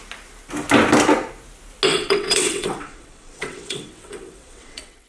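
Several short metallic clinks and rattles, four or five in a row, each lasting about half a second, as metal parts are handled at a stopped lathe.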